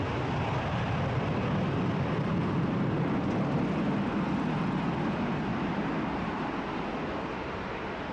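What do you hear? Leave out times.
Boeing 787 jet airliner engines running loud and steady as the aircraft lands and rolls out on the runway.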